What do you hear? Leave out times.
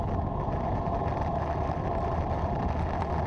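Steady rush of wind over the microphone of a camera mounted on a road bike descending at speed, with tyre noise from the road underneath.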